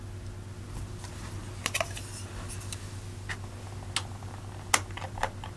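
Scattered light clicks and taps of plastic makeup packaging being handled: an eyeshadow palette, then a lip balm tube. The sharpest click comes about four and a half seconds in and a quick cluster comes near the end, over a faint steady low hum.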